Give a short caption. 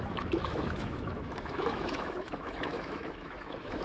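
Kayak paddling: a double-bladed paddle dipping into the water stroke after stroke, with uneven splashing and trickling water.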